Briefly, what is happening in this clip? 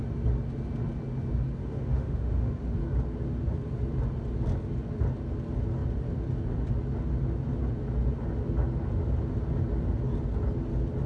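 Steady drone of an ATR 72-600's turboprop engines and propellers at taxi power, heard from inside the cabin beside the engine: a low hum with a few held tones over it.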